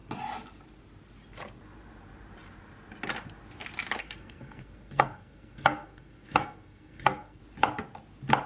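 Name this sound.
kitchen knife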